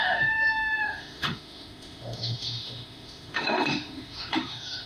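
A rooster crowing for about the first second. Then a short sharp clatter of a metal pot lid being handled, about four seconds in and the loudest sound, followed by a lighter click. Birds chirp faintly in the background.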